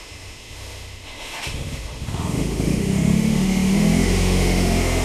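A small motor scooter engine running. It grows louder about two seconds in, then holds a steady drone.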